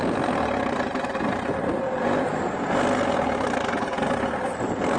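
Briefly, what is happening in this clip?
Zetor Crystal 10145 Turbo tractor's turbocharged diesel engine running hard, pulling a loaded trailer through deep mud.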